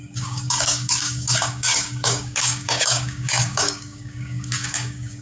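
Quick scraping and tapping strokes of a spoon against a small seasoning container, about three a second, as MSG is shaken out onto minced pork in a stainless steel pan; the strokes stop about a second and a half before the end, then come twice more near the end.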